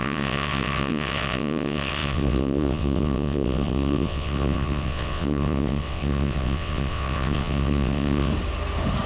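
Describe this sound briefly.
Riding noise from a bicycle on the move: wind on the microphone and tyre noise, with a faint steady hum.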